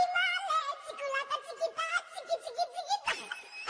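High-pitched human laughter: a giggle that starts abruptly, wavers quickly up and down in pitch and breaks into rapid short bursts, going higher a little past three seconds in.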